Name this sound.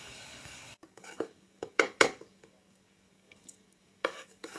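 saucepan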